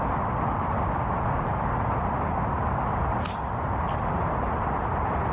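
Steady wind noise on the microphone, broken about three and a half seconds in by a single sharp click: a golf club striking the ball on a fairway shot.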